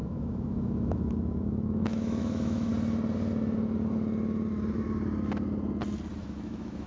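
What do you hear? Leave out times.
Large touring motorcycles riding at walking pace through a tight cone weave, their engines running at low revs with the pitch wavering up and down as the throttle is worked.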